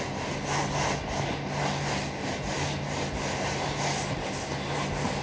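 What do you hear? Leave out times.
A cloth rubbing back and forth over a leather sofa, scrubbing the upholstery clean with toothpaste, in repeated soft strokes over a steady low hum.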